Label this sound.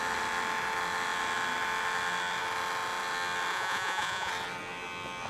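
hair trimmer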